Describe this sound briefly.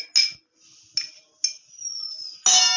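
A glass bowl tapping, clinking and scraping against the rim of a stainless steel bowl as sauce is poured from it, with a few short squeaks that fall in pitch.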